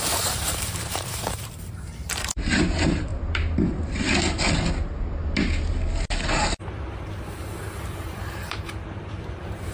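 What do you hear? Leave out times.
Handling sounds while making cashew sweets: a plastic bag of cashews crinkling and rustling as the nuts are scooped.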